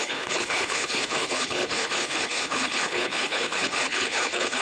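Ghost box (spirit box) radio sweeping through stations: loud hissing static chopped into rapid, even pulses several times a second, with brief snatches of broadcast tones breaking through.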